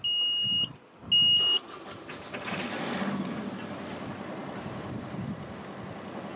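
Two short beeps from the engine panel's alarm buzzer, then a Yanmar 40 hp marine diesel engine cranks, catches and runs at a steady idle. This is the first start after fresh fuel filters and bleeding air out of the fuel lines.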